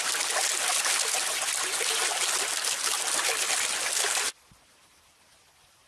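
Shallow rocky stream running and splashing over stones. It starts abruptly and cuts off sharply nearly four and a half seconds in, leaving near silence.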